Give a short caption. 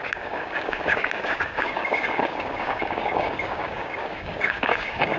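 Mountain bike riding along a snow-covered trail: steady tyre and riding noise on the snow, broken by sharp clicks and rattles from the bike over bumps.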